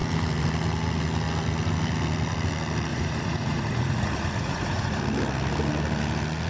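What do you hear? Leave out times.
Heavy farm tractor engines running steadily at idle.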